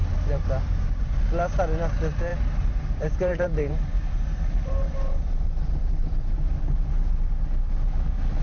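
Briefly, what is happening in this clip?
Steady low rumble of a Toyota Corolla's engine and road noise heard from inside the cabin while it drives along a road.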